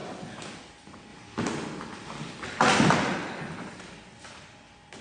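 Two thuds on a wooden gym floor, the second about a second later and louder, each echoing in the large hall: a child dropping to the floor in a staged fight.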